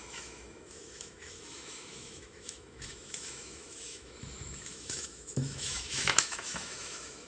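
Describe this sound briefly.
Paper pages being handled, rubbed and pressed flat by hand on a table: irregular rustling with light taps and knocks.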